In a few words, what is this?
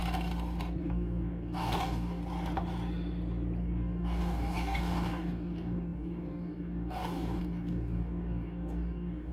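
spoon stirring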